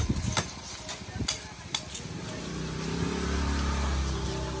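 A cleaver chopping the husk of a young green coconut on a wooden block, four sharp chops in the first two seconds. After that a vehicle engine swells in and runs on as it passes.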